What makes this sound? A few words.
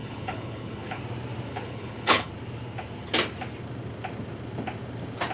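turn signal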